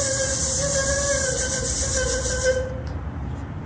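A person humming one long, faint note that slowly sinks and fades out a little under three seconds in, then quiet room tone.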